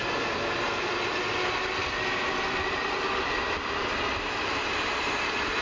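Trenitalia ALe 642 electric multiple unit running on the line: a steady rumble of wheels on rail, with several steady whining tones from the train over it.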